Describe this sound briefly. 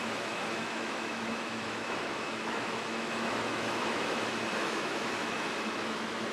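An R160 New York City subway train runs past along the platform.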